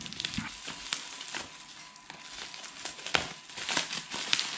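Plastic bubble-wrap packaging crinkling and crackling as hands pull it apart and cut it with scissors: irregular sharp crackles, with a few louder snaps about a second in and again past the three-second mark.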